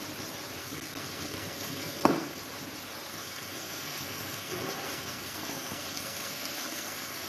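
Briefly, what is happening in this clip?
Several electric table and pedestal fans running together: a steady rush of air with a faint motor hum, broken by a few sharp clicks.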